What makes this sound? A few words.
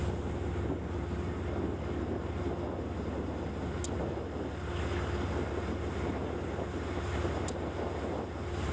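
train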